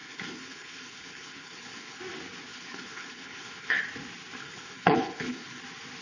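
Steady background hiss of the recording, with a short sharp knock about four seconds in and a louder one about a second later.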